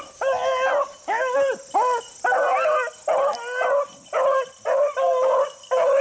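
Beagles baying in quick, overlapping calls, about two a second, the running cry of hounds on a scent trail.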